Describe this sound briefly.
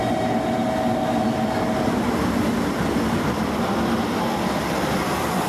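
Yufuin no Mori diesel express train at a station platform.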